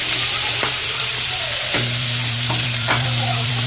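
Oxtail pieces sizzling as they sear in hot olive oil and butter in a cast-iron skillet, a steady hiss broken by three sharp clicks about a second apart.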